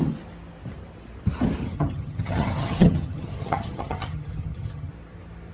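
A heavy CRI 2 HP monoblock pump and its cardboard box being handled: a run of knocks and scrapes, the loudest a deep thump about three seconds in as the pump is set down on a plywood board, then a few lighter clicks.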